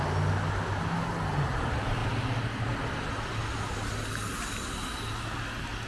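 City street traffic: a motor vehicle's engine drones low, loudest at first and slowly fading as it passes, over steady traffic noise.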